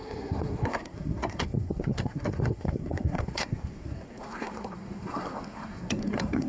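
Minn Kota electric trolling motor running with a steady hum that drops to a lower hum partway through, with a run of sharp clicks and knocks in the middle.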